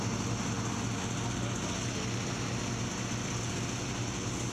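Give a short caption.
Hot air balloon inflation: an engine-driven inflator fan running steadily with a loud, unbroken drone and a low hum.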